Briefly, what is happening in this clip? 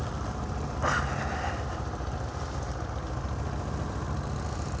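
Kawasaki Ninja 650R's parallel-twin engine idling steadily at low speed, with a couple of short knocks.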